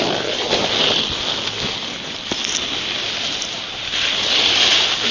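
Wind rushing over the microphone and the hiss of sliding over snow on a ski slope. It eases off in the middle and picks up again near the end.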